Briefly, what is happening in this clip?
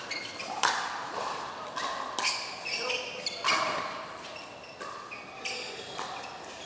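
Pickleball paddles striking a plastic ball in a rally: sharp pops at irregular intervals.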